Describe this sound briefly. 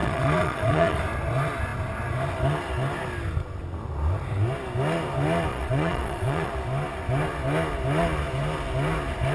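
Ski-Doo 800 E-TEC two-stroke snowmobile engine running at low revs, its pitch wobbling up and down as the sled moves slowly.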